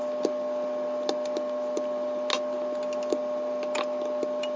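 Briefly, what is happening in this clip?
Handled wooden rolling pin clicking and knocking on a granite countertop as a stiff, chilled dough is rolled out.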